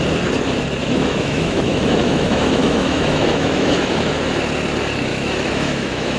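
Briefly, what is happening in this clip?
Dirt bike engine running steadily under way.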